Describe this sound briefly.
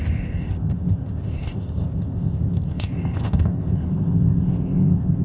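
Steady low rumble of a running car heard from inside the cabin. Over it are a few sharp plastic clicks and rustles as DVD discs are pressed off the hubs of a plastic DVD case and handled.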